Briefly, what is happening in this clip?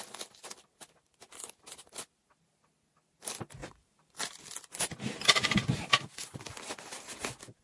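Rustling and crinkling of a fabric backpack, a canvas tote bag and papers being handled and packed, with scattered light knocks.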